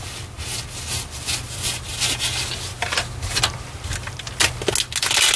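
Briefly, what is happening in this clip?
Baseball trading cards being flicked and slid past one another in the hands: a continual run of short papery flicks and rubs, in clusters with brief pauses.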